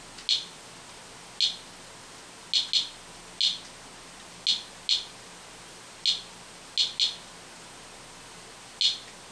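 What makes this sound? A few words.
Geiger counter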